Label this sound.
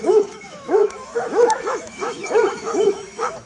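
dog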